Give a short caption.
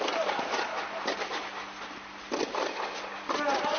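Tennis rally on a clay court: repeated sharp pops of rackets striking the ball and the ball bouncing, at irregular intervals, with voices talking in the background and a steady low hum.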